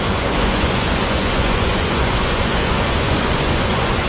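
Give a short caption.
Steady, even rush of falling water, a waterfall's continuous noise.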